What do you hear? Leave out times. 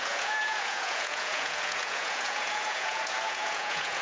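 Theatre audience applauding.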